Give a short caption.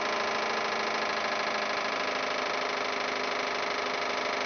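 1952 Ferguson TO30 tractor's four-cylinder engine running steadily, driving a PTO-powered Danuser wood chipper.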